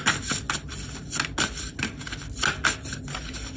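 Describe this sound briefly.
A deck of tarot cards being shuffled by hand.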